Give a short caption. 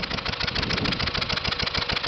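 Briggs & Stratton Model Q single-cylinder gasoline engine of a 1928 Lindsay portable air compressor, running with a steady beat of firing strokes while it warms up after starting.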